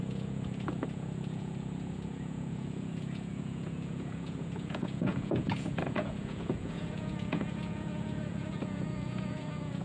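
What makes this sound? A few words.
boat engine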